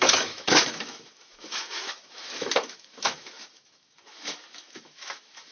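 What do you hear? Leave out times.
Close rustling and crackling.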